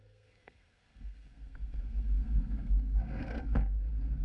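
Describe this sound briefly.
Low rumble of wind and road vibration on a bicycle-mounted camera's microphone as the bike rides through city traffic.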